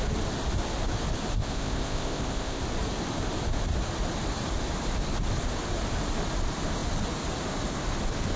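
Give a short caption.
Floodwater pouring over the crest of a long low dam, a steady rushing cascade of white water.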